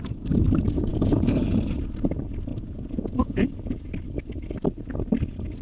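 Low rumble of wind on the microphone over small waves lapping in shallow sea water, with scattered irregular small clicks and splashes.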